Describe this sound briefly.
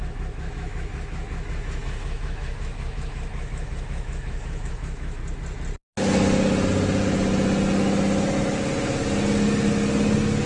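Heavy truck's engine running under way, heard from inside the cab.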